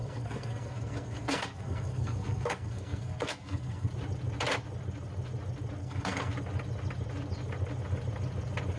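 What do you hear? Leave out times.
Whirlpool front-loading washing machine tumbling a drum loaded with stones and brick pieces: a steady motor-and-drum hum with loud, irregular knocks as the stones fall against the drum.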